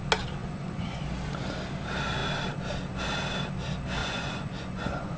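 A wooden spoon clicks once against the bowl, then come several short breathy puffs: a person blowing on a spoonful of hot ramyun noodles to cool it. A faint low hum runs underneath.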